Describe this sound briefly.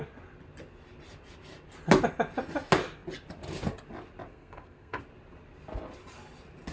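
Utility knife slitting the packing tape along the edge of a cardboard box.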